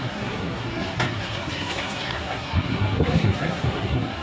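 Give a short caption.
Passenger train carriage rolling along the rails, heard from its open doorway.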